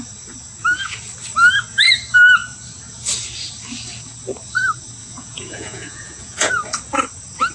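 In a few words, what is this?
monkey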